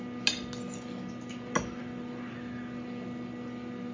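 A metal fork clinking against a plate of spaghetti: a few short, sharp clinks, the loudest about half a second in and another a little before two seconds, over a steady background hum.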